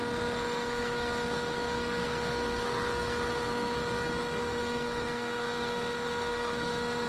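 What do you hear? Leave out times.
A Turnigy L2210-1400 brushless outrunner motor turning an Airscrew 6x4 propeller on a Dynam Hawk Sky RC plane, heard from a camera on board: a steady whine with wind rush.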